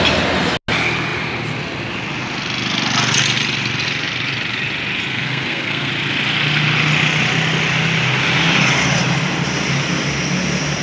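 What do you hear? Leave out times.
Road vehicle engine noise.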